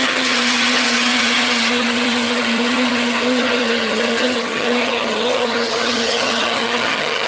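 A 4x4 pulling truck's engine held at high revs under full load as it drags the weight sled, loud and steady in pitch over a heavy rushing exhaust noise, with a few small dips in pitch around the middle.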